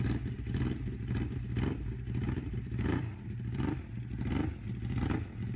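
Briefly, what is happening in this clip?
Ducati Hypermotard 821's 821 cc L-twin engine through an Akrapovic full exhaust, idling and revved up and down several times. After a brief cut.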